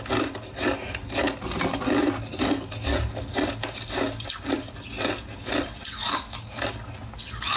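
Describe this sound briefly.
Frozen cola ice bars being bitten and chewed.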